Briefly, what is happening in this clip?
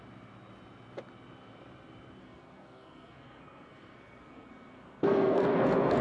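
Firefighting helicopter.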